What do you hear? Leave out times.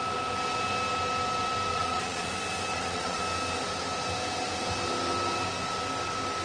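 Steady background hum of a workshop, a mechanical drone with a thin high-pitched whine running over it; the hiss shifts abruptly a few times.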